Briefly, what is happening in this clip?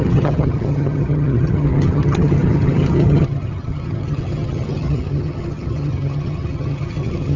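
Car driving at speed: a loud, steady rush of wind and road noise.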